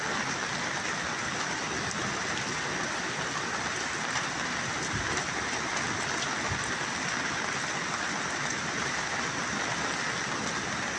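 Heavy rain pouring down over fast-flowing floodwater, a steady, even hiss with no breaks.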